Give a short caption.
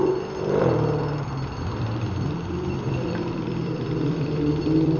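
Car traffic on a city avenue: several cars pass one after another, their engines rising and falling in pitch as they accelerate and ease off.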